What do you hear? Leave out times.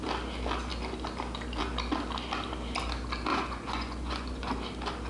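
A person chewing a mouthful of chicken wing close to the microphone.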